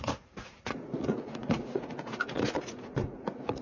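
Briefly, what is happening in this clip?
Irregular sharp clicks, taps and knocks of household objects being handled.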